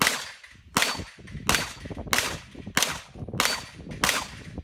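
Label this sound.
pistol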